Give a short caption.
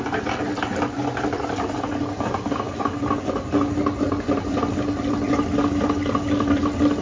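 A motor running steadily, with a constant hum and a rattling texture.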